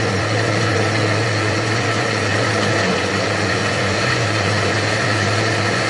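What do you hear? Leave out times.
Countertop blender motor running steadily as it purees a thick mixture of stewed greens, milk, fresh cheese and peanuts into a green sauce.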